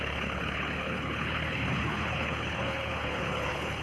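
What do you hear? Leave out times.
John Deere 5310 tractor's three-cylinder diesel engine running steadily under load as it pulls an implement through a flooded paddy field, puddling the mud.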